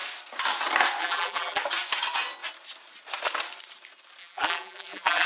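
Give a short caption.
A sheet-steel floor panel being handled and bent by hand on a steel workbench: irregular metallic clanks and rattles.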